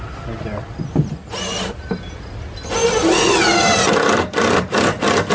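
Cordless drill driving a screw into a pine box: a short run about one and a half seconds in, a longer run around two and a half seconds in whose pitch wavers as the screw bites, then about five quick trigger bursts to seat it.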